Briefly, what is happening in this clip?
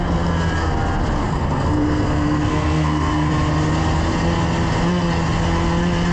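Small 1-litre stock car engine heard from inside the stripped race car's cabin, running hard under load.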